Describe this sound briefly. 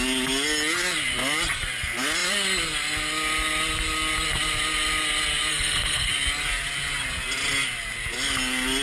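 Kawasaki KX youth two-stroke motocross bike engine revving hard.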